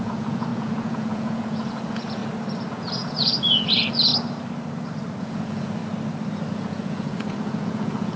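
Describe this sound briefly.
Waterfowl calling on a lake.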